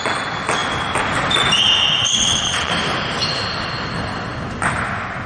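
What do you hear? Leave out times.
Table tennis balls clicking on tables and bats in a large hall.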